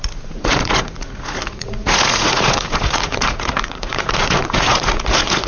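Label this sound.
plastic packaging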